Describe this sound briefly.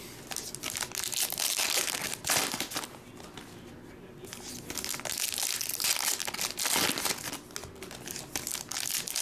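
Foil trading-card pack wrappers crinkling and tearing as they are ripped open by hand.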